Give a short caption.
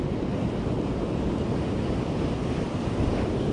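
Surf breaking and washing up a sandy beach, a continuous wash of waves that swells and eases, with wind buffeting the microphone.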